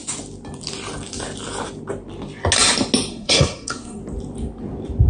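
Close-up mukbang eating sounds: a shrimp's head sucked and chewed, with short wet sucking and smacking noises. The loudest come in a cluster about three seconds in, with more near the end.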